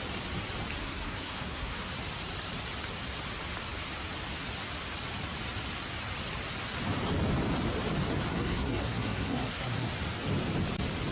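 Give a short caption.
Steady rain with rolls of thunder.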